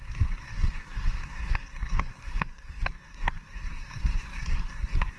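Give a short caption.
A GoPro strapped to a dog, jostling as the dog moves.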